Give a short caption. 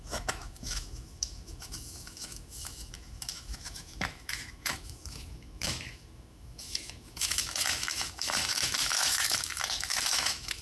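Foil wrapper of a Prizm football card pack being torn open and crinkled by hand.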